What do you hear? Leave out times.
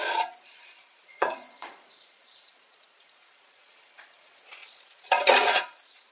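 Insects calling with one steady high-pitched tone throughout, under scattered knocks, clatters and short scrapes of objects being handled.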